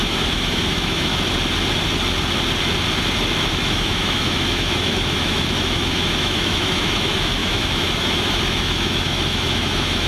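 Steady drone of a Citabria's engine and propeller mixed with wind rush over a camera mounted outside on the wing, unchanging in level cruise with the aircraft trimmed hands-off.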